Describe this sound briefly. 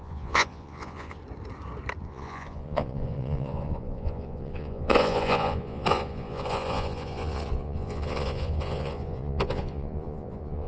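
Skateboard wheels rolling and sliding sideways on a hard painted court surface as the board pivots off the nose and the wheels are dragged around in an arc, with occasional sharp clicks.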